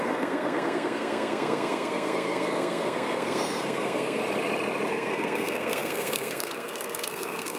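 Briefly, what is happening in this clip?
Engine sound of radio-controlled construction models.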